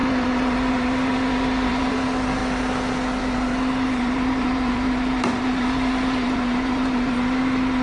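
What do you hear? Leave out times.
A switched-on beauty treatment machine running with a steady pitched hum over a hiss.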